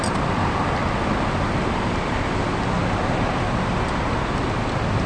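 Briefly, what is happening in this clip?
Steady outdoor background noise: a constant low rumble with no distinct events.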